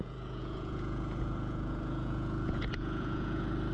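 An engine running steadily at a low, even idle. There is a sharp knock at the start and a couple of light clicks about three seconds in.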